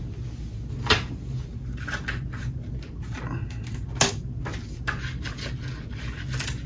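Plastic Blu-ray case being handled: scattered soft clicks and rustles, with two sharper clicks about a second and a half and four seconds in, over a low steady hum.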